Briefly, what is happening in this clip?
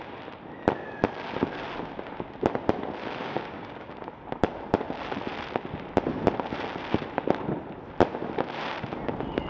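Many fireworks and firecrackers going off at once: a dense, continuous run of sharp bangs, pops and crackles, with rushing hisses.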